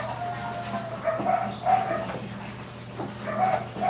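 A dog whining: a string of short, high whimpers, one of them drawn out about half a second in.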